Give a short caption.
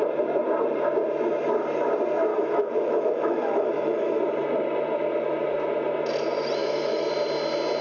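Kabolite K350-200 1/14 RC hydraulic excavator running with its sound module on: a steady, dense engine sound.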